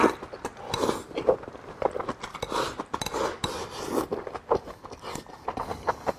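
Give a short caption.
Close-up eating: chopsticks clicking and scraping against a glazed bowl while rice is shovelled in, with chewing and mouth sounds.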